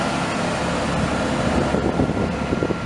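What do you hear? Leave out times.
Chiltern Railways Class 165 diesel multiple unit pulling away from the platform.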